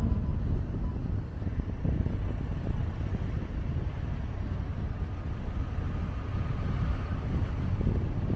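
A vehicle driving along a road: a steady low rumble of engine and road noise, with wind noise on the microphone.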